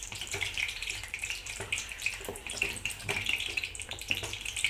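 A metal spoon stirring powdered jaggery into soft, wet sweet pongal in a clay pot, a wet stirring sound with scattered light knocks of the spoon.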